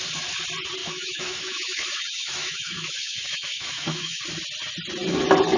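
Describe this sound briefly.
Kitchen tap running, its water splashing into a cast iron skillet held in the sink while the pan is scrubbed with a silicone pad and plain water.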